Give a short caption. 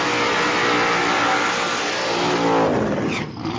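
Drag race cars at the starting line, their engines revving up and down in short stabs.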